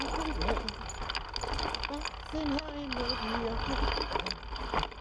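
A man humming a tune while riding a mountain bike over a rocky trail, with wind rumbling on the microphone and the bike rattling and clicking over rocks.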